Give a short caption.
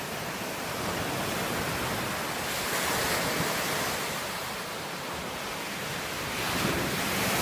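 Small surf breaking and washing up a sandy beach.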